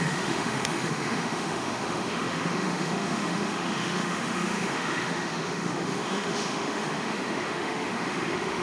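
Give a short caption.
A motor vehicle passing.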